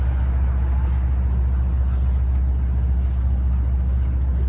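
Diesel locomotive of a stopped Long Island Rail Road train idling, a steady low drone.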